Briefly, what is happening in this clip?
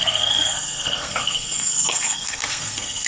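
Crickets chirping in repeated pulsing trills over a steady high whine, with a few light clicks and rustles from hands working a nylon gill net.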